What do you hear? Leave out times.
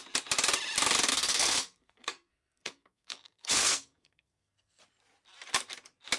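Impact wrench hammering a bolt home in about five rapid bursts of blows.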